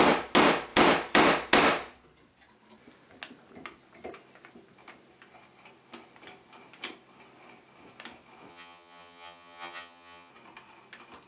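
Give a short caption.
A hand drill boring into pine, the bit crackling as it cuts and lifts chips.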